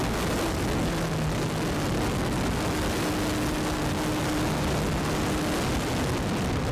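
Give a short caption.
Onboard sound of an Ultimate 3D RC aerobatic plane in flight: loud wind rush over the microphone, with the motor and propeller running underneath as a hum that shifts in pitch several times as the throttle changes.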